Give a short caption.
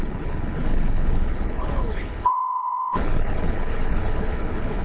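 Light aircraft's propeller engine running with a steady heavy rumble and wind on the microphone as the plane rolls along a road after landing.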